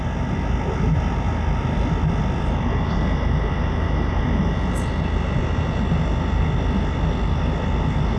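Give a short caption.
Steady road and engine noise of a car driving on fresh asphalt, heard from inside the car, with a faint steady whine over it.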